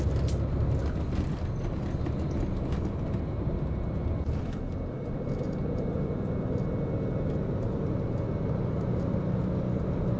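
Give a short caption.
Tour coach driving along a road, heard from inside the passenger cabin.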